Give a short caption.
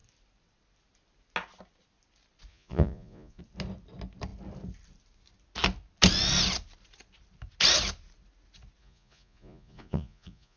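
Cordless power tool running in several short bursts as it undoes the bolts on a rusty brake caliper, with knocks of metal between the bursts.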